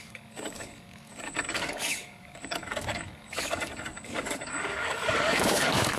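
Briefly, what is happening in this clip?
Small motor of a Tonka Chevron toy tow truck running.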